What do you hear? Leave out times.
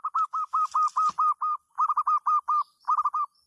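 Zebra dove (perkutut) cooing.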